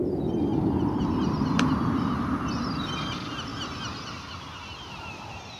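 A flock of birds calling, many short overlapping chirps, over a low rushing noise that slides down in pitch; both fade away toward the end.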